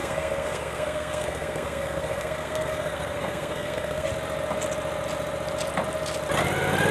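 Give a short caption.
An engine idling steadily.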